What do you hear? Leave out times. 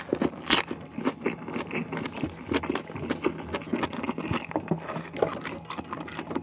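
Close-up wet chewing of a lettuce wrap filled with spicy stir-fried chicken, over dense irregular crackling and bubbling from the sauce heating on an electric grill pan.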